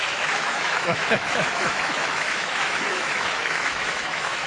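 Studio audience applauding steadily, with a few voices calling out about a second in.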